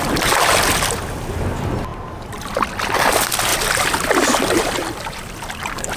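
A hooked fish thrashing at the water's surface beside the boat, splashing in irregular fits, the loudest about half a second in.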